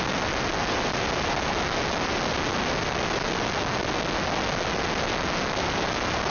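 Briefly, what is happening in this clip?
Steady, loud rush of wind and road noise from a Honda Deauville NT650V motorcycle travelling at motorway speed.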